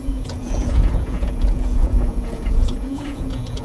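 Timber truck's loading crane at work: the hydraulics hum over the engine's low rumble, the pitch swelling and sagging a few times as the crane is moved, with scattered light knocks.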